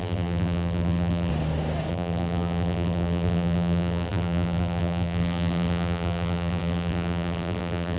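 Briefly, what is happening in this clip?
An engine runs steadily with a low hum.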